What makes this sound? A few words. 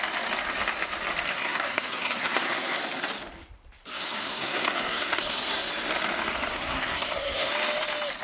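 RC car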